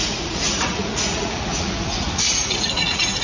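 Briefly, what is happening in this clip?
Metal bus bars clinking on the roller conveyor of a bus bar heat shrink tunnel machine: several sharp clinks over the machine's steady low hum.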